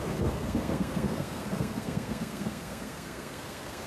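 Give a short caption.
Heavy rain falling steadily, with rolling thunder.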